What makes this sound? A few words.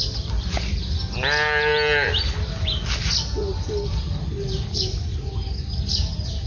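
farm animal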